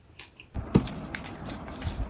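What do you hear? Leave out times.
Close-up chewing and crunching of Indian sweets, among them a dry-fruit laddu with cashews: many sharp crunches and clicks over a steady low hiss.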